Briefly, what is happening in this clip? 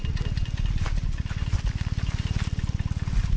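Small diesel engine of an irrigation pump set being started.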